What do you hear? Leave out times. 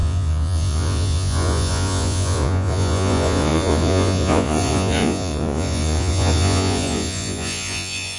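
Class 68 diesel-electric locomotive with its Caterpillar V16 engine drawing near and passing at speed, a low engine throb growing to its loudest as the locomotive goes by. Wheels squeal high and steady on the curve.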